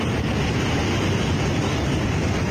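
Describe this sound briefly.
Typhoon-force wind driving sheets of rain, loud and steady, with heavy wind noise buffeting the phone microphone.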